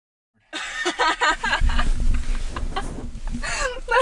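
People laughing in a vehicle cab: a rapid run of laughs that starts suddenly just under a second in, over the low steady rumble of the truck on the road.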